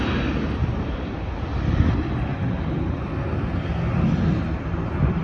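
Jet airliner's engines heard as it climbs away after takeoff: a steady low rumble with a hiss above it.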